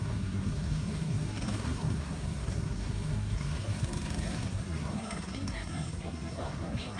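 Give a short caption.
Steady low rumble of Disneyland Autopia ride cars' small gasoline engines as the cars are driven slowly along the track.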